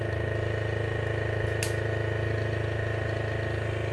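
Waterpik Aquarius Professional water flosser's pump motor running with a steady hum, with a single sharp click about two seconds in.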